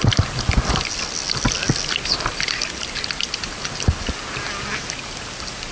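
Small waves lapping against a rocky lakeshore: faint, irregular small splashes and knocks over a quiet background.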